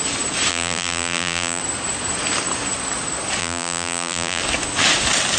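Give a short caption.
Footsteps through tall grass and undergrowth, with stems and leaves rustling and crackling in short irregular bursts.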